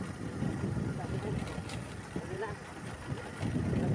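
Motorcycle engine running while riding, with a steady low rumble of wind and road noise on the microphone.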